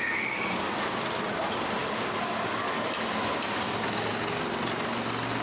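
Several small rental go-kart engines running at once, a steady dense rattling drone as karts pull away and circulate.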